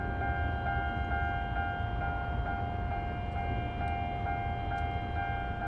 Xinxing Rd., 新竹縣新豐鄉 - the railway level road
In the railway level road, Traffic sound, Train traveling through
Zoom H2n MS+XY